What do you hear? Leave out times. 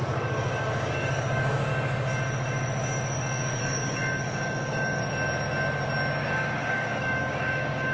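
SunRail MP32PH-Q diesel locomotive pulling away with its bilevel coaches.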